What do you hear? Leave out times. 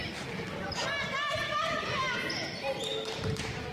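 Basketball bouncing on a hardwood gym floor during play, with the squeak of sneakers and shouting voices echoing in the hall.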